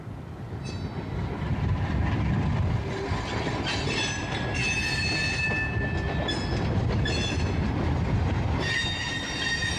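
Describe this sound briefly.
A freight train hauled by a Mohawk, Adirondack & Northern diesel locomotive rolls slowly past, its wheels squealing in high steady tones with rail-joint clicks.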